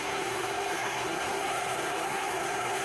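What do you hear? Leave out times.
KitchenAid stand mixer's motor running steadily with a whine, its flat beater mixing flour into pistachio biscotti dough.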